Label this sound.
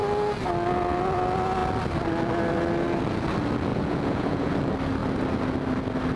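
motorcycle engine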